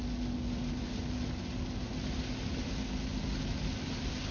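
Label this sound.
rain on car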